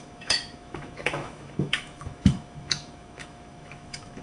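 Soft, irregular clicks and smacks of someone eating the last bites of raw salmon up close, about a dozen in a few seconds.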